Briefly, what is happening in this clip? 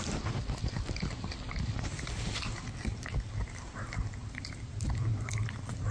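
A Shih Tzu chewing a bully stick up close: irregular gnawing and small crunching clicks of teeth on the chew.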